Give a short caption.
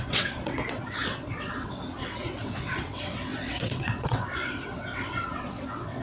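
Computer keyboard and mouse clicking while text is edited.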